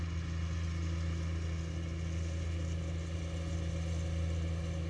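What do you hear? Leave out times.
Riding mower's engine running steadily, growing gradually louder as the mower comes down the hill toward the listener.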